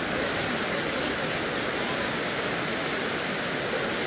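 Heavy rain falling steadily, an even hiss of downpour with no breaks.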